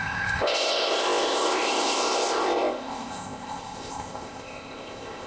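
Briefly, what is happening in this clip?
Norfolk Southern freight locomotive's air horn sounding five separate chord blasts as the train approaches, the fourth the shortest, over the rumble of rail cars and a steady high-pitched ring.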